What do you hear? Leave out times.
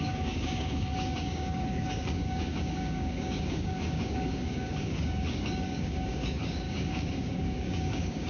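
Long freight train of container flat wagons rolling past at a level crossing.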